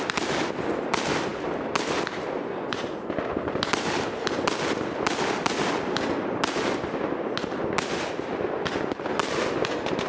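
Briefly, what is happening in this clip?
Aerial fireworks bursting in the sky.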